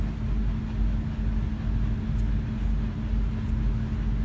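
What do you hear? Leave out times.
Steady machine hum with a constant low drone.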